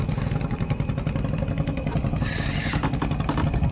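Boat engine running steadily with an even low throb, and a short hiss about two and a half seconds in.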